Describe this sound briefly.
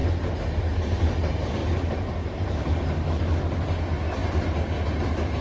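Indian Railways diesel-electric locomotive hauling a passenger train across a steel truss bridge.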